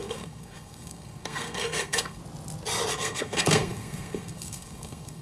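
Hands rubbing and pressing folded fabric against a countertop to crease accordion folds, in several rubbing strokes, with one sharp knock about three and a half seconds in.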